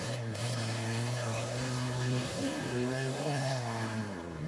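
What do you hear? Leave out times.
Dirt bike engine running under throttle on a trail, its revs wavering up and down.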